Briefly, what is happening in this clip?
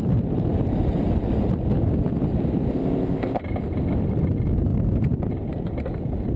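Wind rushing over the microphone of a camera on a hang glider in gliding flight.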